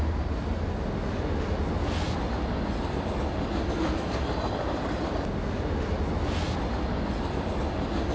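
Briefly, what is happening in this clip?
Freight train running past close by: a steady, loud low rumble of wheels on rail with a few brief higher squeals.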